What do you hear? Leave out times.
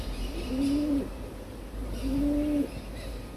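A pigeon cooing.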